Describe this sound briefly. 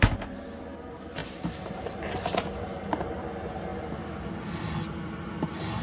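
Kitchen handling sounds.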